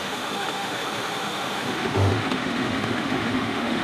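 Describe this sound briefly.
Malted grain rattling into a metal grain-mill hopper.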